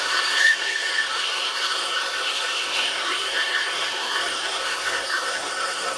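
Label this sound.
band saw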